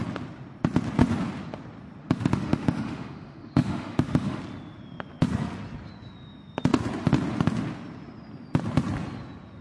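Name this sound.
fireworks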